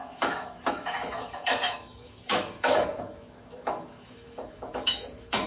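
Metal clanks and knocks as a tubular metal brush guard is shifted against the front of a John Deere X350 riding mower and its long pass-through pin is worked into the mounting holes. About eight sharp, irregularly spaced knocks.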